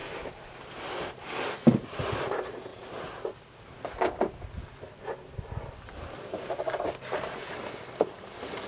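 Irregular knocks, scrapes and rustling from a man working under a van: a long wrench and bolts handled against the sway bar and his body shifting on the ground.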